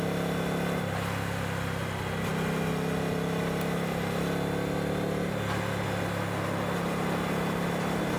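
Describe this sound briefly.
Triumph Speed Twin 900's 900 cc parallel-twin engine running at highway cruising speed, its note rising and dipping a little with the throttle, under steady wind and road noise.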